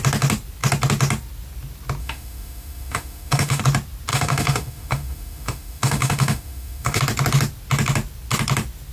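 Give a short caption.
Stabilized long keys on a hand-wired split mechanical keyboard in an acrylic case, fitted with ZealPC transparent stabilizers, pressed and released again and again. They make short groups of sharp clacks with brief pauses between, as the stabilizers are tested.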